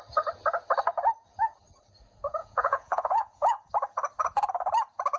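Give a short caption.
Recorded white-breasted waterhen (chim cuốc) calls played through a small battery-powered Samsung WS898 bird-lure loudspeaker.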